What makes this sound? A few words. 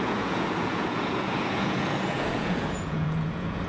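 bus engine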